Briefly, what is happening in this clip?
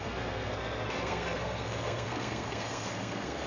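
A diesel-hauled passenger train passing close at speed.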